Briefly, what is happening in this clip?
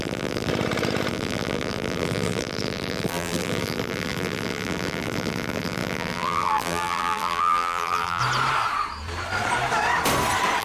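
Tractor engine running steadily.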